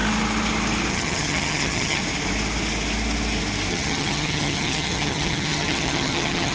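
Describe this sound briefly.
JCB 3DX backhoe loader's diesel engine running steadily while working the front loader, its note rising and easing at times as the bucket is raised and tipped.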